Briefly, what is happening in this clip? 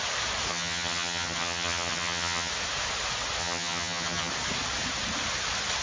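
Steady rushing of a large flood release pouring out of a dam's outlet and churning white into the river channel below.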